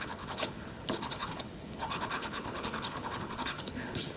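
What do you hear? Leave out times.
Coin scratching the coating off a scratch-off lottery ticket.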